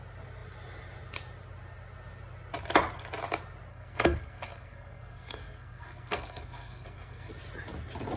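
Handling noise at a workbench: a few light, scattered taps and clicks as wax paper and small armature wire are pressed and tacked down on a board, over a low steady hum.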